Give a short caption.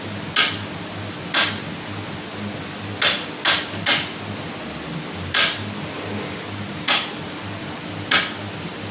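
Relays in a home-built relay computer's ALU clicking as each function is selected and its result gated to the data bus.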